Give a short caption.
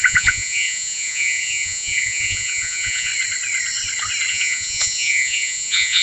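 Forest insects and frogs in a dense, steady chorus of high chirring and trilled pulse trains.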